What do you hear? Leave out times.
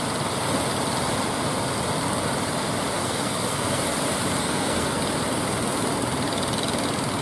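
Steady low rumble at the shore: surf on the beach mixed with the engines of outrigger fishing boats running offshore, even throughout with no separate knocks or beats.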